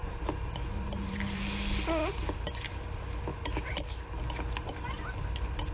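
A spatula scraping and knocking against a metal pan while stirring chunks of raw chicken with onions: a quick, irregular run of clicks and scrapes.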